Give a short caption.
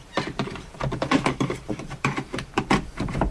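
Plastic clips of a door trim strip on a BMW E39 rear door snapping loose as the strip is pried off.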